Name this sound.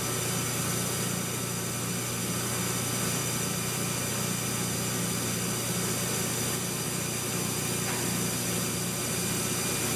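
lathe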